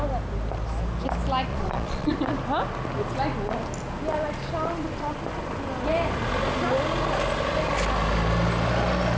Berlin: Vermessungspunkt Friedelstraße / Maybachufer - Klangvermessung Kreuzkölln ::: 02.07.2010 ::: 01:51